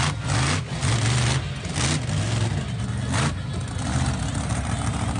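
Monster truck engine running and revved in about four short, loud bursts over the first three and a half seconds, then settling to a steadier drone.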